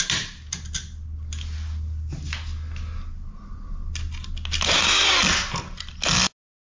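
Cordless drill-driver running at low speed as it tightens the brass terminal screws on an electrical outlet: a steady low motor whir for about four seconds, then a louder stretch about four and a half seconds in with the pitch bending up and down. A short sharp burst follows, and then the sound cuts off abruptly.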